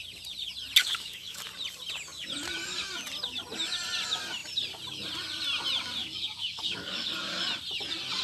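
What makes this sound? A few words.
chicken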